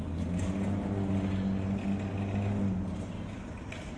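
A motor vehicle's engine humming at a steady low pitch, fading out about three seconds in.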